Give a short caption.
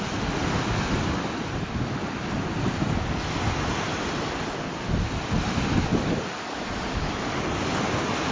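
Wind buffeting the microphone in irregular gusts over the wash of river water.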